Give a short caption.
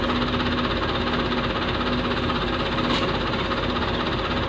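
A loaded dump truck's engine running steadily at an even speed, with a constant hum.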